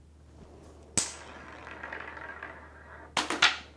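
A steel ball is let go with a sharp click about a second in, then rolls along the rail for about two seconds. Near the end comes a quick cluster of sharp metallic clacks as it strikes the magnet and the row of steel balls, a magnetic-rail collision that knocks the end ball on.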